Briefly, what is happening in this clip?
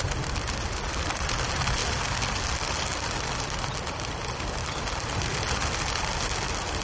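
Wings of a large flock of racing pigeons flapping as the birds are released from a transport truck: a dense, steady, crackly rush of wingbeats.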